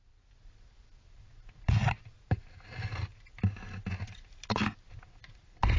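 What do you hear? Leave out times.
Knocks, clinks and scrapes of rope-access gear (metal hardware, rope and harness) handled close to a head-mounted camera.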